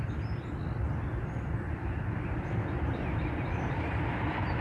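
Outdoor background: a steady low rumble with faint, scattered bird chirps over it.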